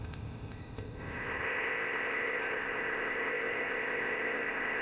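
Steady radio static hiss from the ICOM IC-756 HF transceiver's speaker, coming up over about half a second a second in as the left front-panel knob is turned, then holding level, with a steady high tone in it.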